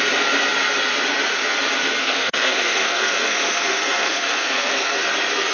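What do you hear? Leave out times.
Rivarossi HO-scale model N&W Y6b 2-8-8-2 locomotive running on track: a steady whirring hiss of its electric motor and gearing, with the wheels rolling on the rails.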